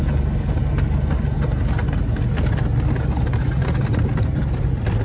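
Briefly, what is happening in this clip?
Kawasaki Mule utility vehicle's engine running at a steady low drone as it drives with its front plow blade pushing snow.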